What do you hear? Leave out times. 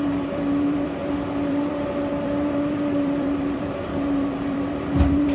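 Tram running along the line: a steady electric hum over rolling wheel-on-rail noise.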